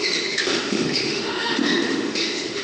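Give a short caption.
Court shoes squeaking on the badminton court mat, with footsteps and scattered sharp taps over the steady murmur of a large indoor hall.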